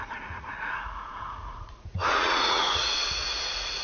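A woman breathing while reading silently: soft breath noise, then a loud, long exhale starting about two seconds in and fading slowly.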